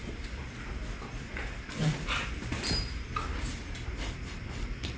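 A dog making a short low sound about two seconds in, then a brief high-pitched whine, over a faint steady low hum.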